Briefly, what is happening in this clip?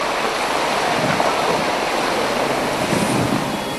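Steady wind noise on the microphone over choppy sea water, a rushing hiss that rises and falls a little.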